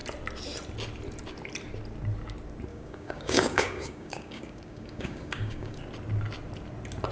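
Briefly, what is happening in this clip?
Close-up eating sounds of a man eating panta bhat (watery soaked rice) mixed with mashed bhorta by hand: wet clicks and squelches of fingers and mouth, and chewing.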